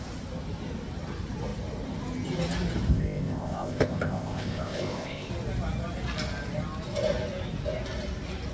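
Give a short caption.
Indistinct voices over a steady low rumble, with a few faint clicks.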